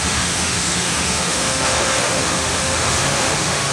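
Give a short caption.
Pressure washer spraying water: a steady, loud hiss with a low motor hum beneath.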